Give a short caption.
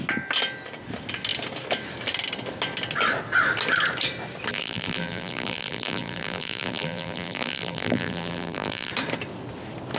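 Torque wrench ratcheting on wheel lug nuts: rapid runs of ratchet clicks in repeated spurts as each nut is drawn up toward the set torque.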